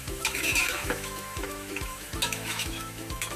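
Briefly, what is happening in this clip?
Pork ribs with sliced tomatoes and onions sizzling in a hot nonstick pan, freshly seasoned with fish sauce, as a metal spatula stirs and turns them.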